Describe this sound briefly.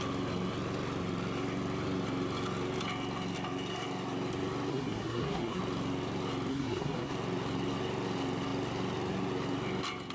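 Walk-behind gasoline rotary lawn mower running steadily while it is pushed across grass.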